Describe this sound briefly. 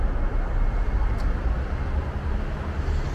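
City street traffic noise heard from a moving bicycle: a steady hum of passing vehicles over a deep low rumble that swells at times.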